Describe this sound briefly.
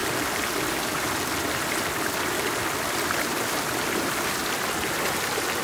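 Fountain jets splashing steadily into a stone basin: a tall central jet and a ring of arching jets falling onto the water.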